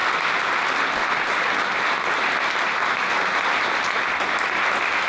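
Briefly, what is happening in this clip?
Audience applause: a few scattered claps.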